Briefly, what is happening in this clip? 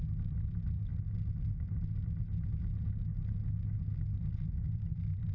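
Piper PA-28 Warrior III's 160 hp Lycoming O-320 flat-four engine and propeller running steadily at low taxi power, heard inside the cabin as a deep, even drone.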